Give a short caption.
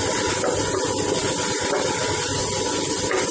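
Spice paste sizzling steadily in hot oil as it is fried down and stirred, with a few light taps of the spatula against the pot.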